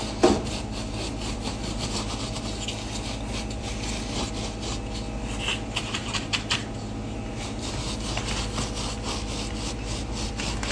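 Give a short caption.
Light, irregular rubbing and scratching strokes over a steady low hum, as gold food colouring is worked onto a cake's set chocolate coating.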